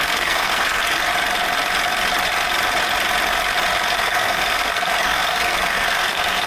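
Drilling machine running steadily at speed with a wiggler edge finder in the chuck, a constant motor hum with a faint steady whine, while the spindle is centred over the mark before drilling.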